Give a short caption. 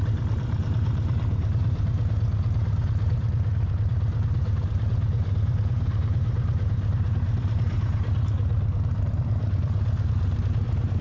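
Motorcycle engine idling steadily, with no revving or change in pitch.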